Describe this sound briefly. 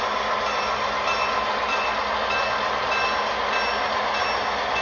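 Model freight train running past on the layout track: a steady rolling and running noise.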